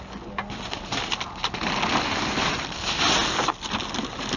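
Plastic garbage bags rustling and crinkling, with irregular clicks and knocks of trash being handled in a plastic wheelie bin; busiest about two to three and a half seconds in.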